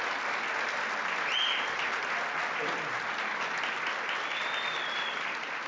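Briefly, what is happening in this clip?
Concert hall audience applauding steadily after an orchestral piece ends.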